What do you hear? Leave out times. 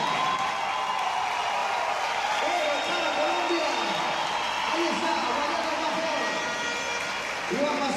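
A velodrome crowd shouting and cheering while cyclists race on the track, many voices overlapping.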